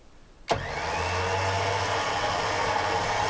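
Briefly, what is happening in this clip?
Jeep Wrangler's winch running under load, dragging a downed tree off the trail.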